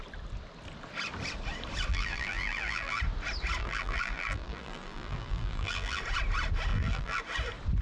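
Fishing reel squealing in uneven bursts with rapid clicking, as line runs against the reel. A low rumble comes in near the end.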